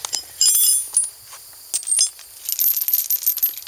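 Metal wrenches clinking and ringing against each other, then a steel trailer safety chain rattling as it is picked up near the end.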